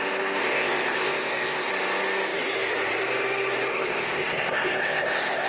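Pulling tractor's engine running hard under load as it drags a sled. Its pitch drops sharply about two and a half seconds in, then climbs steadily back over the next two seconds.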